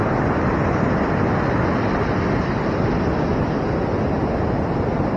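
Ocean surf breaking on the beach, mixed with wind on the microphone: a steady rushing noise with no distinct events.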